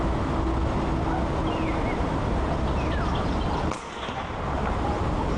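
A single shot from a PCP air rifle firing a fishing dart: one sharp, short crack about three and a half seconds in, over a steady outdoor background.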